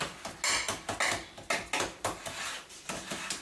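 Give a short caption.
Biscuit-crumb base being pressed and tamped into a metal cake tin.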